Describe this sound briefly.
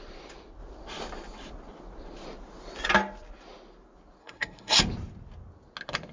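A few wooden knocks as the brace is set against the post.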